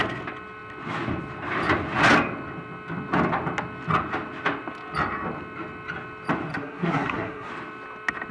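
Inspection camera and its cable scraping and knocking against the metal flue of a prefab fireplace as it is moved through the pipe. The scrapes and knocks come at irregular intervals over a steady electrical whine.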